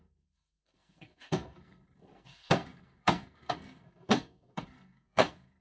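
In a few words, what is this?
trim panel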